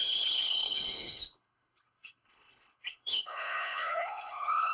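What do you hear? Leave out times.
A run of short recorded animal calls played one after another with brief silences between them.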